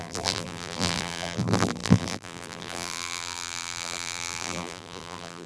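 Knocks and rustling of bait and gear being handled, then a sharp click and a steady whir for about two seconds as a fishing reel's spool spins, paying out line on a cast.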